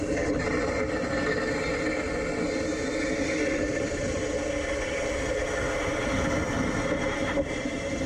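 Electric tram running along its track, heard from a camera on its roof trolley pole: a steady mechanical running noise with a low, uneven rumble of wind on the microphone.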